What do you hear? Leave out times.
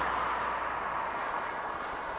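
Steady road and wind noise inside a moving car.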